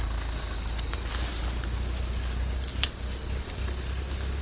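Steady high-pitched insect chorus droning over an open field, with a low steady rumble underneath and a couple of faint ticks.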